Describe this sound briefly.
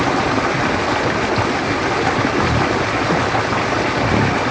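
Steady rush of irrigation water flowing from a pipe outlet into a field channel, with a few faint low knocks.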